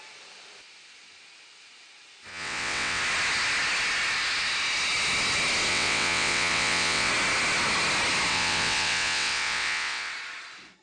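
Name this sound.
steam train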